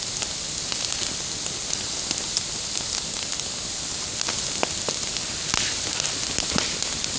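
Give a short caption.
Small wood campfire crackling, with a steady hiss and irregular sharp pops, a few louder than the rest.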